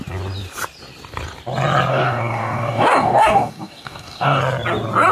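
Whippets play-fighting: two long play growls, the first broken by two sharp yips in quick succession, the second rising into a brief yelp.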